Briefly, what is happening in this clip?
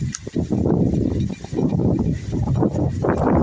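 Wind buffeting a phone microphone.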